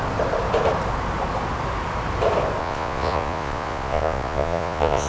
Soundscapes > Urban
AMBSea-Summer Under the Perdido Pass Bridge, passing traffic, sea gulls, wind, morning QCF Gulf Shores Alabama Zoom H1n
Underneath the bridge at Perdido Pass, Alabama Gulf Coast. Overhead traffic, wind, gulls. Beach nearby
beach, bridge, seagulls, traffic, wind